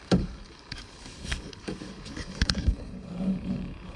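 Several sharp knocks and bumps on the aluminum hull of a small jon boat, as rod and gear are handled during a fish fight. There are about four knocks, two of them close together a little under three seconds in.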